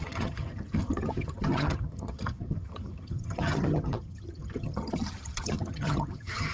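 Water lapping and slapping against the hull of a drifting small boat, with wind buffeting the microphone and scattered knocks.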